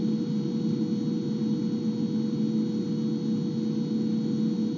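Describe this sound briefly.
Vacuum cleaner running steadily, a dense rushing noise with a steady motor whine, heard through the microphone inside an ISOVOX portable vocal booth.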